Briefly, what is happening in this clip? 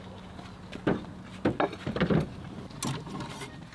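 Knocks, clicks and thuds of gear being handled at a pickup's tailgate, with a wooden drawer sliding out of the truck bed.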